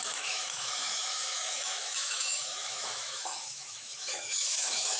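Chopped vegetables sizzling in a hot stainless steel pan as dark soy sauce is spooned in, with a few light clinks and scrapes of the spoon and spatula. The sizzling grows louder near the end.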